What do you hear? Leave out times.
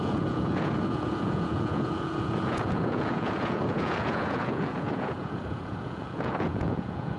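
Motorcycle engine running under way with wind buffeting the microphone.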